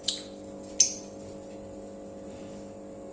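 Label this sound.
lovebird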